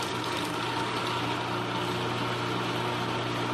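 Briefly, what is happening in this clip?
Drill press running with a steady motor hum as its bit bores into a wooden block.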